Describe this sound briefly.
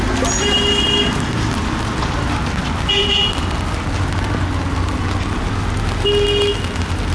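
Street traffic rumbling steadily, with a vehicle horn tooting three short times.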